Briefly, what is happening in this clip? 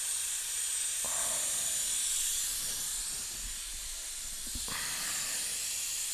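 High-speed dental air-turbine handpiece with a 330 bur running with its air-water spray, a steady high hiss, as it cuts through an old porcelain-fused-to-metal crown.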